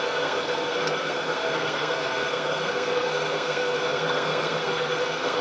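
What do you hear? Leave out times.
Vertical milling machine spindle starting up and running steadily with a bevel cutter, cutting a bevel along the edge of a brass plate.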